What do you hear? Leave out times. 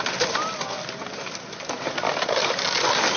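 Old wood-frame house creaking and cracking as an excavator pushes it over.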